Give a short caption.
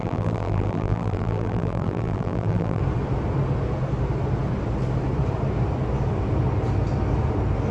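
MTR M-train electric multiple unit running along the track: a continuous rumble of wheels and running gear.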